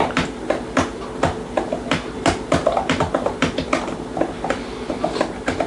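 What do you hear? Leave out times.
Typing on a tablet's keyboard case.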